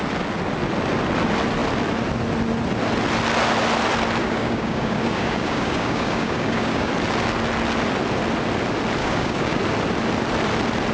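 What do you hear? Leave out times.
Wind rushing over the onboard camera's microphone of a fixed-wing FPV model plane in flight, with the steady hum of its electric motor and propeller fading in and out.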